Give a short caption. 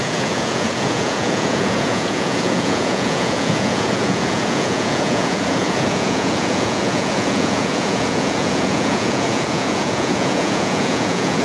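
Muddy floodwater rushing in a torrent through a street: a steady, unbroken rush of water.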